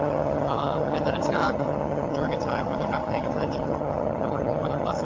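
Skateboard wheels rolling over asphalt, a steady rumble with no break, with a few short chirp-like pitched sounds above it.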